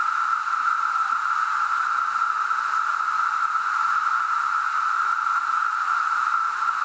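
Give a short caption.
Chorus of 17-year periodical cicadas: a loud, steady drone of many insects singing together, holding one even pitch without a break.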